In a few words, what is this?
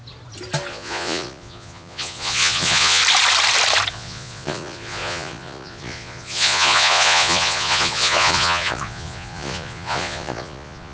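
washing water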